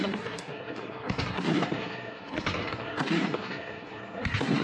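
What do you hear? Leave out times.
A 16-shot, 50 mm, 1,000-gram Nishiki Kamuro firework cake firing. Launch thumps and bursting shells follow one another in a steady string, each report trailing off in echo.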